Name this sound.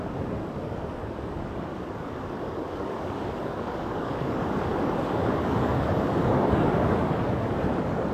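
surf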